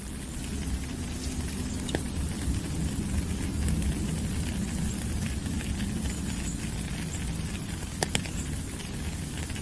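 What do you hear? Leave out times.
Steady rain falling on a puddle and wet gravel, with scattered sharper drip ticks.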